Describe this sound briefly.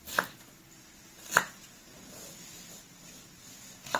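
Kitchen knife cutting carrots into sticks on a wooden log-slice cutting board.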